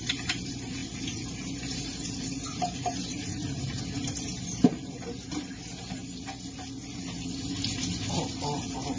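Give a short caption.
Tap water running steadily into a stainless steel kitchen sink, splashing over a computer motherboard held under the stream.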